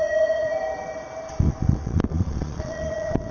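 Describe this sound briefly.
Station platform chime: clear bell-like tones struck a few times.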